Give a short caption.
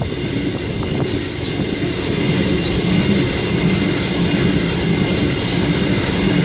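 A train running along the rails: a steady rumble with the clickety-clack of wheels, and a few steady high ringing tones held over it throughout.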